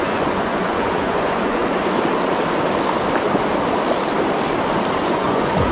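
Steady rushing of a shallow river. From about two seconds in, a small spinning reel is wound, making a fine, high, ticking whirr that stops briefly near the end and then starts again.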